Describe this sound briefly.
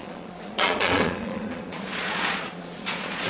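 Metal roasting tin pulled out along an oven shelf and set down on a wooden chopping board.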